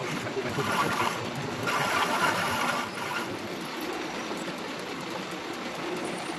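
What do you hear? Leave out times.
Belt-driven metal lathe running and cutting a steel rod, the cutting noise swelling in several passes over the steady running of the machine.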